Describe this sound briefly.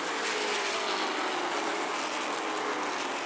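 A pack of late model stock cars racing, many V8 engines running at once, their pitch rising and falling as the cars lift into the turns and accelerate out.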